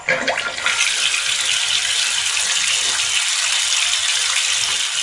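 Water gushing and splashing as it drains down a pipe, standing for household wastewater flowing through a gravity drain. It starts with a splash about a third of half a second in, runs steadily, and cuts off suddenly near the end.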